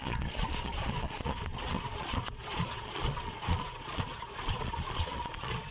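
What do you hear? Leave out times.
Water and wet laundry sloshing and splashing inside a front-loading washing machine's drum as it tumbles, heard from a GoPro tumbling along inside the drum, with a faint steady whine underneath.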